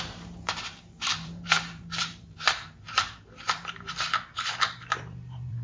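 The plastic end cap at the base of an ARMY BOMB ver. 4 light stick's handle is twisted open to reach the battery compartment. A quick run of sharp plastic clicks, about three a second, stops about four and a half seconds in.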